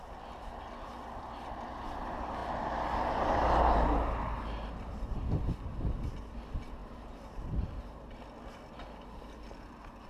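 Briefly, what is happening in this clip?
Wind rushing over an action camera's microphone on a moving bicycle, over a steady low road rumble.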